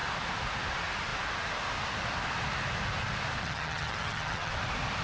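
Ryumon Falls, water pouring over the waterfall in a steady, unbroken rush, even in level throughout.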